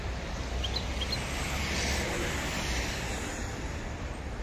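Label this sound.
songbird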